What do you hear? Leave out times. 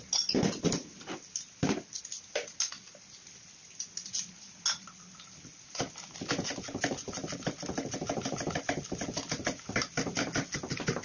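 Ratchet wrench clicking in quick, even runs with short pauses as bolts are turned in, after a few sharp knocks from parts being handled.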